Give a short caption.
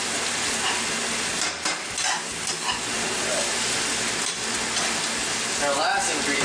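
Rice noodles and Chinese broccoli sizzling steadily in a hot frying pan as they are stir-fried.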